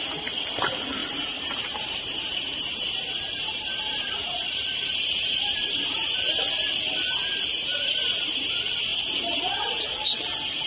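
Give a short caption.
Steady high-pitched drone of insects.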